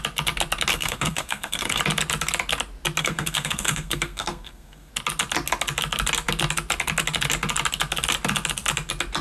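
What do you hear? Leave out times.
Typing on a KBDfans Tofu 65% aluminium keyboard with an aluminium plate, stock NovelKeys x Kailh BOX Heavy Pale Blue clicky switches (60g/80g) and GMK Triumph Adler keycaps.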